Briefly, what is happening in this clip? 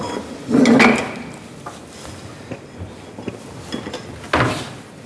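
Metal pots and pans being handled on a gas stovetop.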